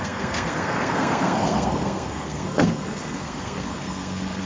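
Steady rumble of a passing motor vehicle, an engine hum over road noise that swells and eases off, with one sharp click a little under three seconds in.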